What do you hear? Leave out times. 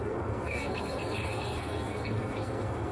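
An aircraft lavatory's push-top tap runs water into the small metal wash basin and over a hand.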